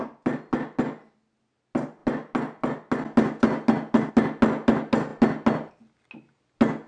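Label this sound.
saw and hammer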